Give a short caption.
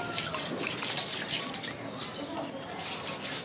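Hands rubbing and scrubbing salt over a wet rack of raw pork ribs in a plastic basin of water: a run of quick scratchy rubbing strokes with small splashes of water.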